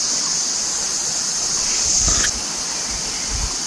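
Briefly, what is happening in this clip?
Steady high-pitched insect chorus.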